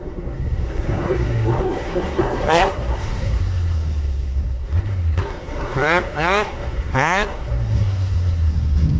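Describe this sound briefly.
Yamaha FX Nytro snowmobile's three-cylinder four-stroke engine through a Super Q aftermarket exhaust, burping along with the throttle blipped in short, sharp revs.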